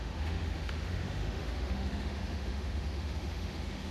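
Steady low rumble of a motor vehicle engine idling, with street traffic noise.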